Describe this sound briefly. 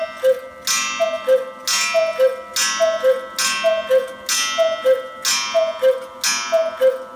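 August Schwer 8-day Black Forest cuckoo clock calling the hour.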